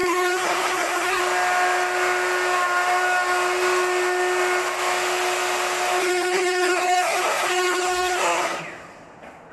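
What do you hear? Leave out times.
Electric plunge router running at full speed with a steady high whine as it cuts a recess into a wooden door for a door lock.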